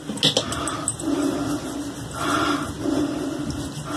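A small shave-oil bottle being handled: two small hard clicks about a third of a second apart near the start, as it is closed and put down. Then faint soft sounds of hands rubbing pre-shave oil into the face.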